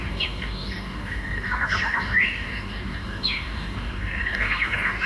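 A songbird singing: two similar phrases about two seconds apart, each a whistled note that runs into a quick trill.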